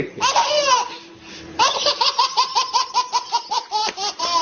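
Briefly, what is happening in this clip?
High-pitched laughter: squealing shrieks.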